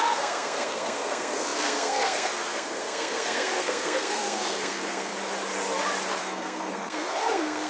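Road traffic: an even rushing noise of passing cars, with faint engine tones drifting up and down in pitch.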